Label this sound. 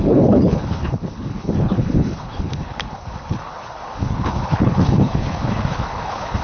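wind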